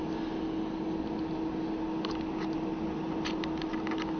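Steady fan hum with a constant low tone, joined by a few light clicks about halfway through and again near the end.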